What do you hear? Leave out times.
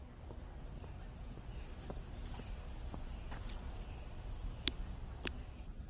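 Steady high-pitched drone of an insect chorus in summer woodland, with soft footsteps on a dirt trail.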